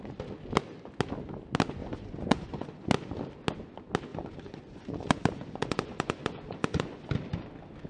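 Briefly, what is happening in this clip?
Fireworks display.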